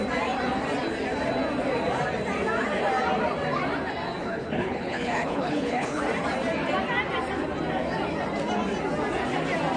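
Crowd chatter: many children and adults talking over one another at a steady level in a busy room.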